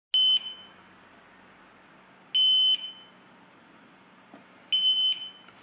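Buzzer of an Arduino overheating alarm beeping: three short, high-pitched beeps about two seconds apart, the alarm going off because the DHT11 temperature sensor reads too hot.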